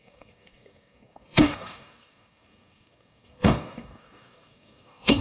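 Three sharp, loud bangs of 5-inch Nishiki Kamuro willow canister shells breaking in the air, fired one after another, each trailing off in a short echo. They break hard and loud.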